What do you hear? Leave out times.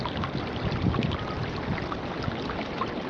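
Shallow river water rushing and splashing over stones close to the microphone, full of small crackling trickles.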